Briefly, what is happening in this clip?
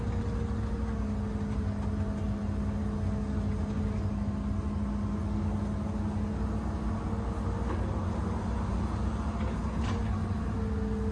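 An old Hitachi excavator's diesel engine running steadily under load, heard from inside the cab, with a higher whine that comes and goes as the boom and bucket controls are worked.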